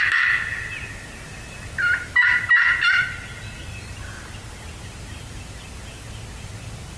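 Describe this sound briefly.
Turkey call worked by a hunter to imitate a hen turkey: a short group of yelps.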